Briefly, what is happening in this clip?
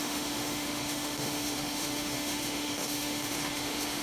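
Vacuum cleaner running, sucking soot and scale out of a boiler's combustion chamber during cleaning.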